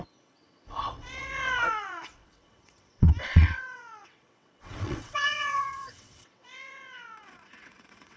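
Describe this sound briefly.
A cat meowing over and over: about five drawn-out meows, each falling in pitch.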